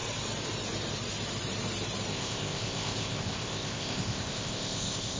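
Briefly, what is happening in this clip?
Paddy winnowing machine running: its fan gives a steady rushing hiss as paddy pours through the hopper and chaff is blown out, with a low steady hum beneath.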